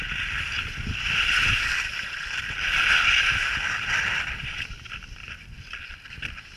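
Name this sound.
skis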